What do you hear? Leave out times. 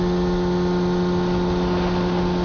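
Mercury 30 hp two-stroke outboard motor running steadily at constant speed, with wind and water rushing past.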